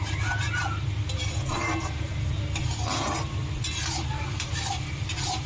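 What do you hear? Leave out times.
Perforated metal spatula scraping and clinking against a metal kadhai as egg bhurji is stirred, with frying sizzle from the pan. The scrapes and taps come irregularly all through, over a steady low hum.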